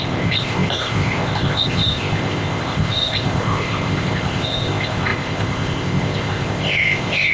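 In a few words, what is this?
outdoor ambience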